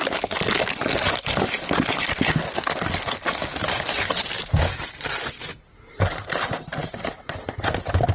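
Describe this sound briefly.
A trading-card blaster box of 2023 Panini Absolute Football being torn open by hand and its card packs pulled out and handled: rapid crinkling and tearing of wrapper and cardboard.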